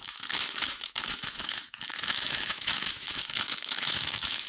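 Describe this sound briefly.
Clear plastic packaging crinkling and being torn open by hand.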